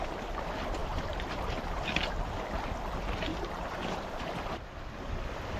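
Wind buffeting the microphone over the rush of a shallow mountain stream running over stones, with a few faint footsteps on gravel. About five seconds in it shifts to a steadier, brighter rush of water.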